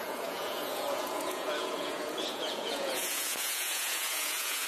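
Loud steady hiss of water sizzling and steaming on a hot dosa griddle, starting a little over halfway through, after a stretch of quieter outdoor street-stall background.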